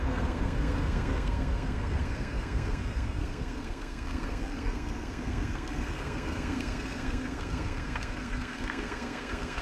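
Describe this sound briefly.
Wind buffeting the camera and dirt-trail tyre noise from an electric mountain bike riding along, with scattered small rattles and crunches.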